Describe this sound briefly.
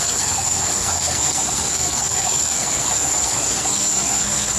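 A steady high-pitched chorus of crickets over a soft trickle of water.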